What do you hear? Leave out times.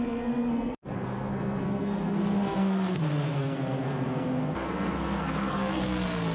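Race car engines running on the circuit as cars drive past, the engine note falling as each goes by.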